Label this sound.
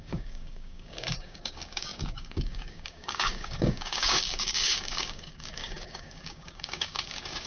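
card pack wrapper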